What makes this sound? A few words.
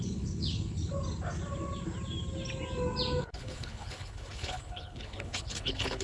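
birds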